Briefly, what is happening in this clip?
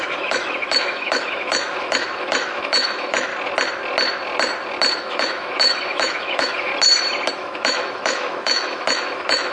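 Hand hammer striking red-hot high-carbon steel on a railroad-track anvil, forging the tip of a lathe side tool.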